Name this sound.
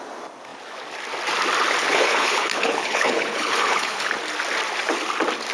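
waves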